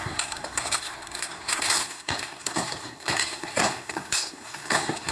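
Sword blows landing on shields and steel armour in a live armoured fight: an irregular series of sharp clashes and knocks, about three a second.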